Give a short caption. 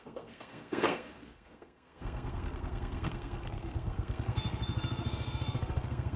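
A few light clicks and knocks.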